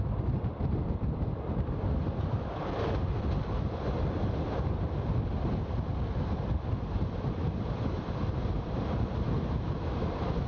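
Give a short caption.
Wind buffeting the microphone at the open window of a 1920s CPH 'Tin Hare' diesel railmotor running at speed, over the railcar's steady low running rumble.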